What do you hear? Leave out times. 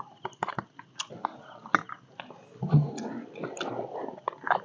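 Metal spoons clicking and scraping against plastic bowls, with chewing, as two people eat.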